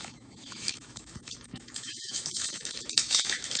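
Foil wrapper of a trading-card pack crinkling and tearing as it is handled and opened, in faint scattered rustles that grow louder toward the end.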